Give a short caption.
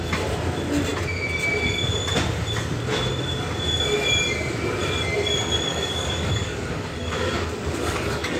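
Coal train's hopper wagons rolling past: a steady rumble of wheels on rail.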